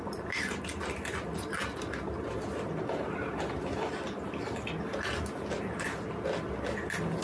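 People eating chocolates: scattered small clicks and crinkles of biting, chewing and handling wrappers over a soft steady hiss.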